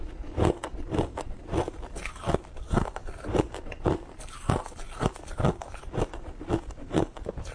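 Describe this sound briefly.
Crushed ice chewed between the teeth close to the microphone: a rapid, continuous run of crisp crunches and crackles, with a metal spoon scraping through crushed ice in a plastic tub.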